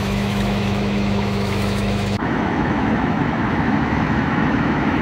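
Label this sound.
boat engine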